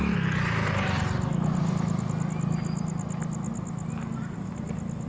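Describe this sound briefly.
A motor vehicle passes on the road.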